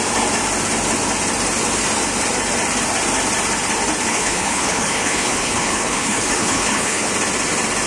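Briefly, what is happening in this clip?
Tractor-PTO-driven chaff cutter running steadily together with the tractor's engine, chopping green fodder as it is fed in.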